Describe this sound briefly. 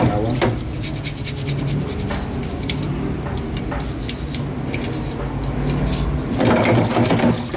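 Toothbrush scrubbing a wet, rusty steel 1911 pistol part with cleaning powder, in repeated scratchy back-and-forth rubbing strokes.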